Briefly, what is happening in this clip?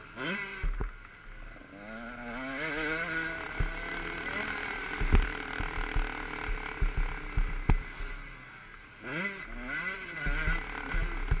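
Motocross bike engine revving up and dropping back again and again as the rider accelerates, shifts and rolls off around a dirt track, heard up close from on the bike.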